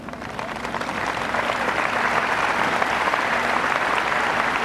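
Audience applause, swelling over the first second or two and then holding steady.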